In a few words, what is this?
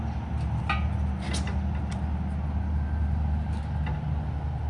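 dogs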